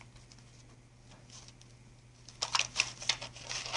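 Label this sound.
plastic wrapper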